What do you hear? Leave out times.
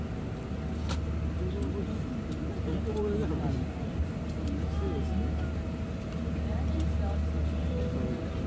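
Airliner cabin noise: a steady low rumble.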